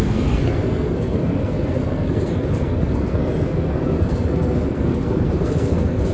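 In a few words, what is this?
car interior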